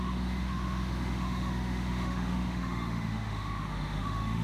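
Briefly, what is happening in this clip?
Diesel engine of a roll-off garbage truck running while its hydraulic hoist lowers a roll-off container onto the bed.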